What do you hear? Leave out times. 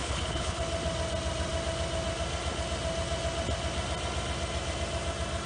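Early Ford Bronco's engine idling steadily, with a steady whine over the idle, while it runs to bleed air out of the cooling system.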